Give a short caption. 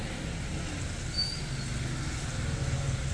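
Low, steady rumble of a car's engine and tyres on a wet street, heard from inside the moving car.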